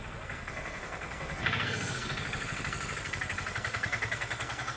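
An engine running at idle with a steady, rapid pulse, louder from about one and a half seconds in.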